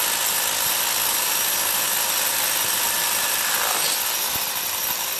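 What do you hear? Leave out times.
TOTAL TH115326 1500 W rotary hammer drilling into stone with an SDS-plus bit: a steady motor whine over continuous hammering.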